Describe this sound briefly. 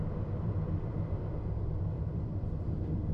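Duewag B80C Stadtbahn light-rail car running, a steady low drone from its drive and running gear with a few scattered clicks.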